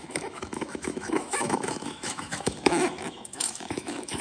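Scissors cutting through packing tape on a cardboard box, then the cardboard flaps being pulled and torn open: a run of irregular scrapes, rips and small knocks.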